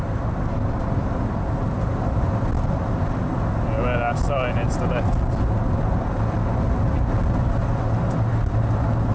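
Car engine and road noise heard from inside the cabin while driving along at a steady speed, a constant drone with a low hum. About three and a half seconds in, a voice is heard briefly for about a second.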